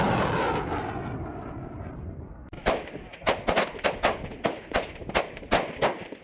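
A truck-mounted rocket launcher firing a rocket: a loud rush that falls in pitch and fades over about three seconds. About two and a half seconds in, AK-pattern assault rifles start firing single shots, about ten of them at irregular spacing.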